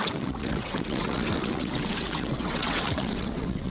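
A short splash as a smallmouth bass is let go into the lake at the water's edge, followed by steady wind rumbling on the microphone over small waves lapping at the rocky shore.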